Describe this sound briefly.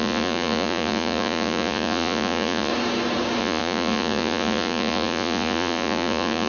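Small fan motor running steadily.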